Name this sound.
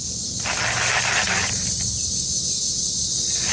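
fishing reel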